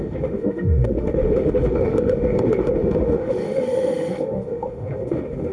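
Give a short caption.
A scuba diver breathing through a regulator underwater.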